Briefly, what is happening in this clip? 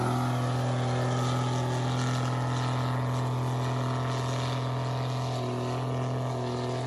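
Lifted diesel pickup doing a burnout on rough chip-and-seal pavement.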